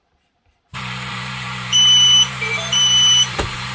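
Creality Falcon2 laser engraver powering up. After a second of silence a steady fan hum comes on, then the machine's buzzer gives two short, high-pitched beeps about a second apart, and a click follows near the end.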